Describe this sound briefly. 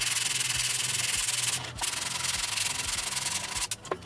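Hand sanding of a small plywood part with a sanding block.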